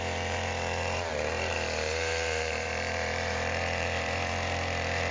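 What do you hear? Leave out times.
Stihl two-stroke chainsaw running at high revs while ripping a log lengthwise along the grain. The engine note dips briefly and recovers several times as the revs change.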